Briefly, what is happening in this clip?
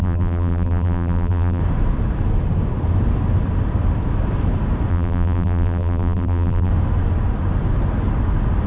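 Steady road noise of a car driving at highway speed: tyre and wind noise over a deep, even rumble.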